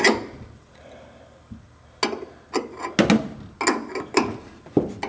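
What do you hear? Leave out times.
Irregular metallic clicks and knocks from a rod tool working inside an aluminium wing leading edge, pushing out a bird-strike dent.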